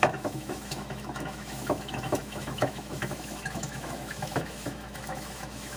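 Paper towels wiping around the inside of a wet cast iron skillet to dry it after rinsing, a watery rubbing sound with scattered light knocks.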